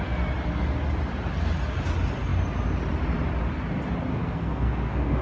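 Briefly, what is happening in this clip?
Steady city street ambience: a continuous rumble of road traffic, with a few faint short high chirps over it.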